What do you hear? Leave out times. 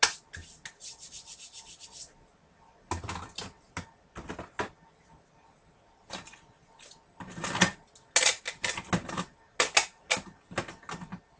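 Hard plastic craft supplies, ink pads among them, being rummaged through and knocked together in irregular bursts of clicks and clatter.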